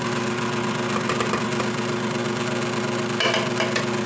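KitchenAid Ultra Power tilt-head stand mixer's motor running steadily, its flat beater mixing batter as dry flour mix is added. A few light clicks sound about a second in and again just before the end.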